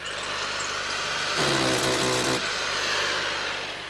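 A power tool running with a steady rushing hiss. A humming motor tone comes up for about a second in the middle, and the sound fades near the end.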